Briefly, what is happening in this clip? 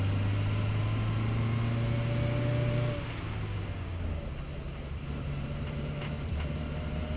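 1954 Morris Minor's engine idling steadily with the bonnet open.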